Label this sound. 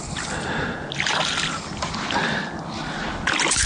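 fish splash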